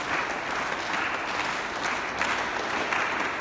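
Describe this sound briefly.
A group of people clapping their hands continuously.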